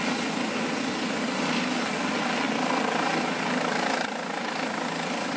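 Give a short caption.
Bell helicopter hovering with a heavy load slung on a long line: a steady drone of rotor and engine with a steady pitched hum.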